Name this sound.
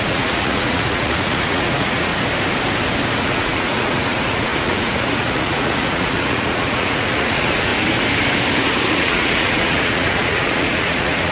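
running water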